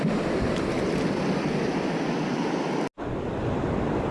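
Steady rush of water pouring over a low-head dam spillway, with one short knock just after the start and a brief gap about three seconds in.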